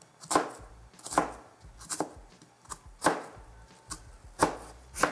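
Chef's knife slicing down through a halved red onion onto a cutting board, one sharp chop about every three-quarters of a second, about eight in all. These are the cross-cuts that turn the scored onion into a fine dice.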